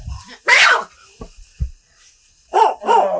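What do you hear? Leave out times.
A person's wordless cry.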